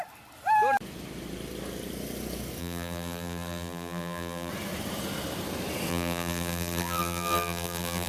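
Motor scooter engine running close by with road noise, louder over the last few seconds as the scooter sits near. A short stretch of voice comes before an abrupt cut about half a second in.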